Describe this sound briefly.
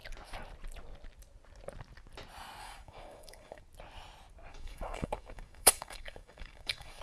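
Close-miked chewing and wet mouth smacking from eating fufu with ogbono soup by hand, a steady run of small clicks and smacks.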